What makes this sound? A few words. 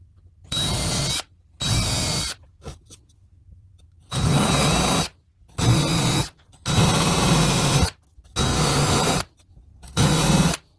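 drill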